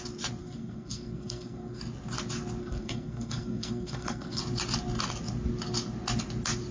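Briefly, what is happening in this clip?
Scissors cutting paper: a quiet run of small, irregular snips and clicks, with a couple of sharper ones.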